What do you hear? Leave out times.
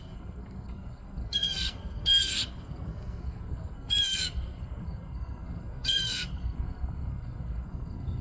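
Blue jay giving harsh alarm calls, a warning.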